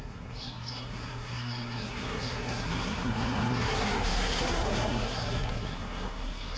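A motor vehicle passing, its engine and road noise swelling to a peak about halfway through and then fading, over a steady low hum. Small birds chirp in short high notes at the start and near the end.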